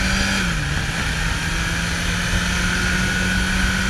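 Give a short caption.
Kawasaki Zephyr 750's air-cooled inline-four engine running on the move, with wind noise.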